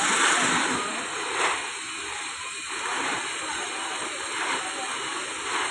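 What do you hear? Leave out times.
Foil barrier wrapping crinkling and rustling as it is handled and pulled off a machine.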